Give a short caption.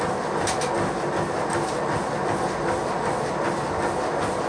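Motorised treadmill running under a runner: a steady motor and belt hum with the repeated thud of running footfalls on the deck.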